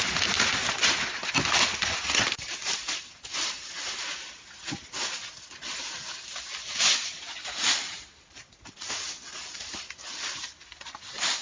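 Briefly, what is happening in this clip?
A large curved bush knife hacking through brush and saplings.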